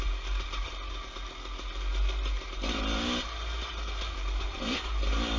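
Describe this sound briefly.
Off-road motorcycle engine revving up and falling back again and again as the throttle is worked through the trail's turns. Under it are a constant low rumble of wind on the camera microphone and chassis rattle.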